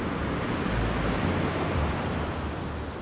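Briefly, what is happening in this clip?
Sea surf rushing.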